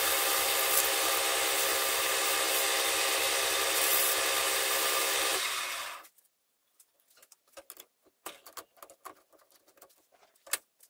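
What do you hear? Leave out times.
Wood lathe running with a steady hum while sandpaper is held against the spinning wood, giving a dry rubbing hiss.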